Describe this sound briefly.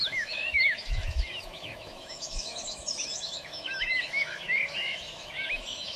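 Domestic canary singing.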